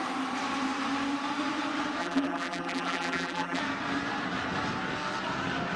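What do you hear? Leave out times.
A pack of Legends race cars running at speed, their Yamaha motorcycle engines at high revs. Several engine notes overlap in a steady, loud blend whose pitch drifts slightly as the cars pass.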